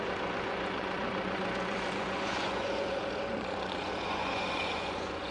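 Diesel engine of a John Deere 120 tracked excavator running steadily, with a fast even low pulsing, as the machine drags a length of corrugated drain tile.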